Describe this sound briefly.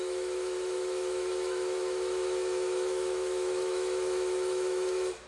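Steam locomotive whistle giving one long, steady blast of several tones sounding together.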